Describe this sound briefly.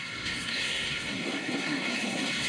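First-generation Fiat Punto rally car driving toward the microphone on a wet, muddy track.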